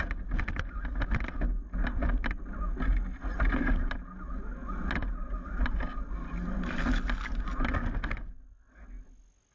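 Axial SCX10 RC crawler jolting over a rocky, leaf-strewn trail, heard from a camera mounted on the truck: a constant low rumble with many irregular knocks and rattles. The noise dies away about eight seconds in and is nearly silent by the end.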